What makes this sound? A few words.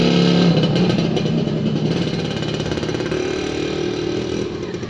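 motorcycle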